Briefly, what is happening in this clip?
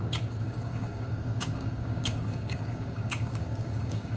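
A person chewing fried chicken close to the microphone, with about a dozen scattered sharp smacks and crunches of the mouth over a steady low hum.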